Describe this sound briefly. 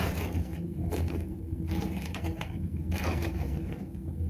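A black plastic bag crinkling, with gritty potting mix of expanded clay pellets and peat, as a hand scoops the mix out of the bag and presses it into a pot.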